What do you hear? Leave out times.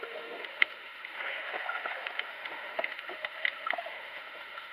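Underwater sound as picked up by a camera in a waterproof housing.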